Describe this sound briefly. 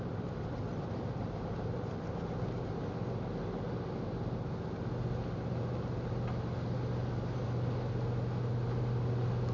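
Low steady hum of a Bremen-class frigate's machinery as the ship passes close by under way, over an even hiss.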